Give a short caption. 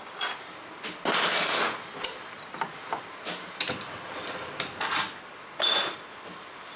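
Irregular metallic clicks and taps from a ball handle on a lathe's tool post lever being worked by hand.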